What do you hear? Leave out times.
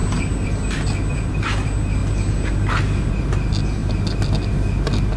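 Light pen taps and scratches on a poplar snowboard core and the handling of paper sheets, scattered small clicks over a steady low hum.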